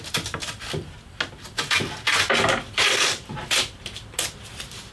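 Wide masking tape being pulled off its roll in a series of short pulls and wrapped around a bundle of thin cedar strips, with light clicks and rubbing from the wooden strips.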